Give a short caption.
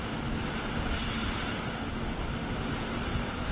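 Jet ski engine running steadily at speed, a constant hum over the rush of its wake.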